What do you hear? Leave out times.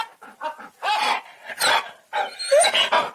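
Siberian husky "talking": a string of about six short whining, yowling calls that slide up and down in pitch.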